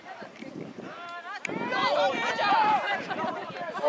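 Several voices calling and shouting at once across a rugby pitch, quieter at first and busier from about one and a half seconds in, with a single sharp knock about one and a half seconds in.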